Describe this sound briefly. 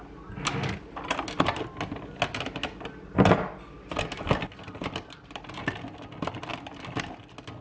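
Hand-turned rotary drum grater shredding a stick of frozen butter: a rapid, uneven clatter of clicks and rasps as the drum turns.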